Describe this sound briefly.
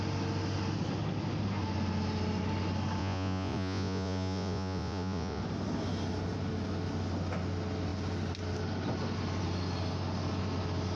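Heavy diesel engine of machinery running close by with a steady loud hum.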